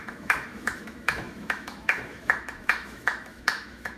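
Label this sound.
clapping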